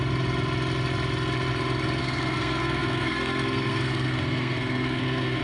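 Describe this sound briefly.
Fiat 1380 DT tractor's six-cylinder diesel engine running steadily under load as it pulls a plough through wet, heavy soil.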